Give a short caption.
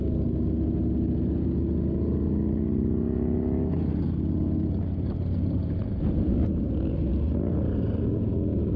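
Motorcycle engine running under way.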